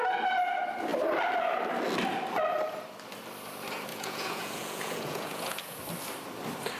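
Air being drawn out of a plastic vacuum bag sealed over a ski press mould, through its valve: a wavering squeal for about three seconds, then a steady hiss as the bag is evacuated.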